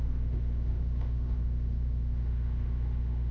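A steady low hum, with a soft knock at the start and a faint click about a second in.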